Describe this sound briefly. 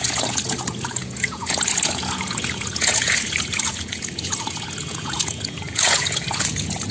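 Water trickling and pouring through a mud channel into a fish trap, with occasional sharp splashes. A low hum comes and goes underneath.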